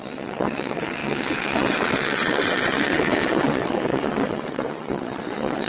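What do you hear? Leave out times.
Indistinct talk of a crowd of people standing around, with outdoor background noise.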